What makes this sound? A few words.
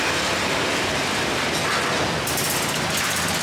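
engine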